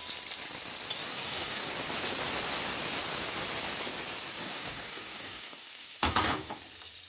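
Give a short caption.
Small whole red onions sizzling in a thin film of olive oil in a frying pan over high heat.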